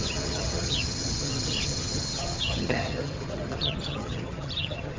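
Small birds chirping: short, quick, high chirps repeated every half second or so, growing more frequent about three and a half seconds in.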